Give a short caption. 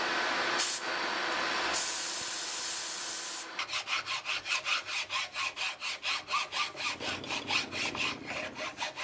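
Vertical milling machine running with a small end mill cutting a groove in a wooden handle block, a steady motor hum under the cutting noise, broken by several short, louder hissing bursts.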